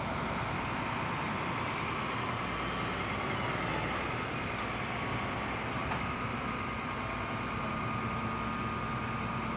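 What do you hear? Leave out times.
Steady hum of idling vehicle engines and passing traffic.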